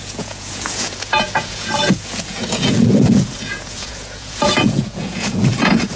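An iron crowbar working a field stone loose over a fulcrum block. Several short metallic clinks of the bar against the stone, and a heavier low scraping sound about halfway through.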